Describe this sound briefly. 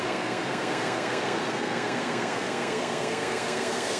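Kyushu Shinkansen bullet train pulling out of a station and gathering speed past the platform, its running noise steady throughout.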